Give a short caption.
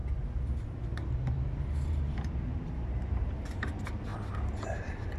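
Coil winding machine winding copper wire onto a transformer bobbin.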